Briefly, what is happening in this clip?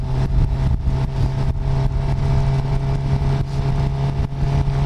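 Suzuki GSX-R sportbike's inline-four engine running at a steady cruise in fifth gear, with wind noise over the rider's microphone.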